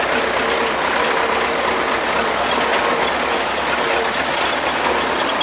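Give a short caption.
Vehicle engine running steadily while driving along, with scattered short clicks and squeaks from the vehicle rattling.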